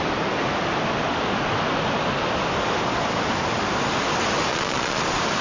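Shallow river rapids rushing over rocks, a steady, unbroken roar of water.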